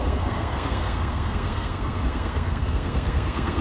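Long CSX intermodal freight train of flatcars carrying highway trailers rolling past: a steady noise of wheels on rail.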